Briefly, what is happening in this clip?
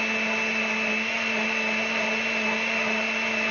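Countertop blender blending chicken, spinach and water into a shake.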